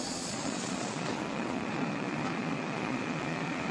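Rome Metro Line B train running: a steady rumble with a high whine held throughout.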